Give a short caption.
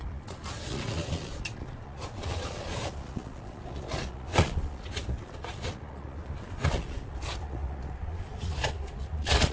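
Boxed appliances and cardboard being handled and shifted on a liquidation pallet: scattered knocks and thumps at irregular times.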